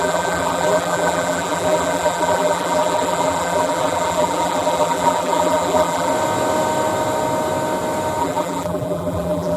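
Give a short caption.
Parked electric trains' onboard electrical equipment giving a steady hum with several high whining tones over a hiss.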